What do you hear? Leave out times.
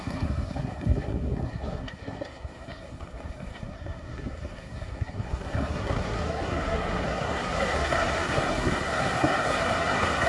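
John Deere 5410 N tractor's four-cylinder diesel engine running.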